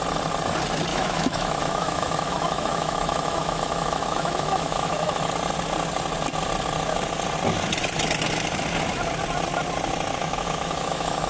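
An engine running steadily with a constant rattling drone, with a sharp click about one and a half seconds in.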